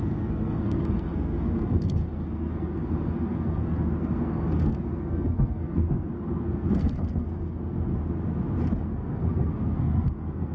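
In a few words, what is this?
car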